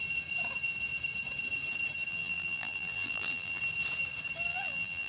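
A loud, steady, high-pitched whine holds several tones throughout. A macaque gives a short call about four and a half seconds in.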